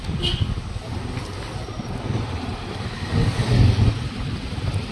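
Wind buffeting the microphone and engine rumble from a motorcycle being ridden, a dense, uneven low rumble that swells briefly about two-thirds of the way through.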